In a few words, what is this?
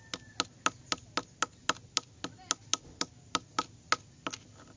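tool tapping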